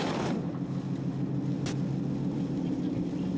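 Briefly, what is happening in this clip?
Vehicle driving through torrential tropical-storm rain, heard from inside the cab: engine and road hum under rain.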